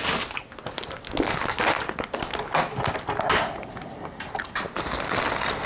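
Plastic instant-ramen packet crinkling and rustling as it is handled and the dried noodle block is pulled out, with a few sharp crackles of the wrapper.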